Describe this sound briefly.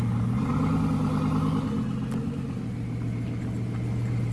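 Bugatti Veyron's quad-turbocharged 8.0-litre W16 engine idling and crawling at low speed with a steady low hum.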